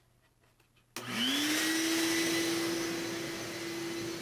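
Shop vac switched on about a second in. Its motor spins up quickly to a steady whine and runs on over a loud hiss of rushing air.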